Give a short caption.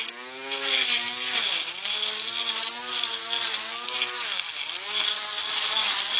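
Portable electric grass cutter running and cutting grass: a high buzzing motor whine whose pitch dips and recovers as it meets the grass, over a steady hiss from the cutting head.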